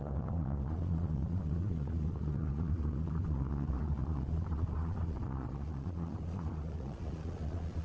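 Strong wind buffeting the microphone, a continuous low, gusty rumble, with the sea washing on the shore beneath it.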